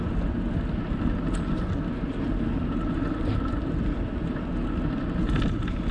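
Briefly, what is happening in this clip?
Steady wind rumble on the microphone with tyre noise from a bicycle rolling along a paved trail, and a couple of faint clicks.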